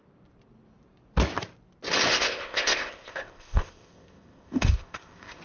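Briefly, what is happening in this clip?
Scuffle in which a person is shoved against a door.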